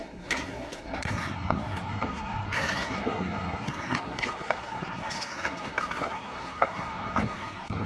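Steel trowel scraping and tapping against wet cement mortar and clay roof tiles in short irregular strokes while the mortar is pressed and smoothed along the tile edge. A steady background hum with a thin whine comes in about a second in, and the hum grows louder near the end.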